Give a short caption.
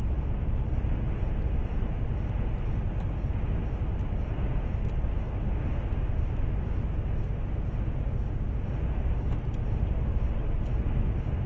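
Steady low rumble of a MAN articulated truck cruising at motorway speed: engine drone mixed with road and wind noise, heard from inside the cab.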